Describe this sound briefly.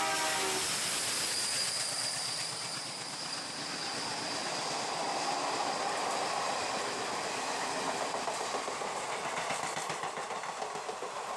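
WDM-3A diesel locomotive's horn.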